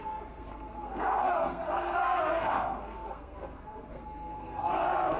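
A group of voices shouting together in two loud bursts, about one and a half seconds in and again near the end, over the murmur of a street crowd.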